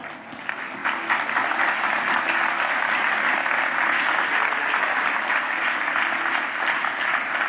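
Audience applauding, swelling about half a second in and holding steady.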